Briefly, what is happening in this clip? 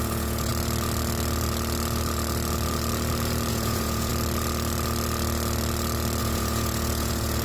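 Small 224cc single-cylinder boat motor running steadily at full speed, driving a 7-inch two-blade prop, with a constant hiss over the engine note.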